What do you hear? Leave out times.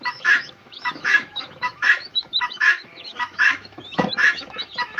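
A brood of newly hatched chicks, mostly Kadaknath, peeping loudly and without pause in an incubator tray.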